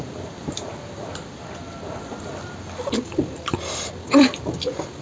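A person eating instant noodles: quiet chewing, with light clicks of a metal fork and spoon against the plate, and a short slurp a little after four seconds in as a forkful goes into the mouth.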